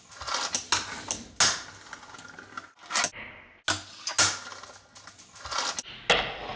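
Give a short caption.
Fingerboard tricks on a tabletop: a run of sharp clacks as the small board is popped and lands, with short scrapes and wheel rolling between the impacts.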